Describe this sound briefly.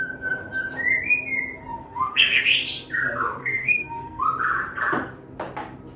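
Long whistled notes sliding slowly up and down in pitch, with a few short sharp clicks between them.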